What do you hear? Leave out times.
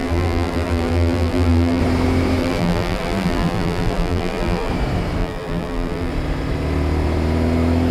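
Honda sportbike's engine running while under way, under a steady rush of wind over the rider-mounted camera.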